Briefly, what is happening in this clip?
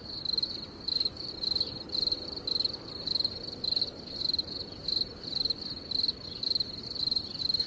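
Crickets chirping.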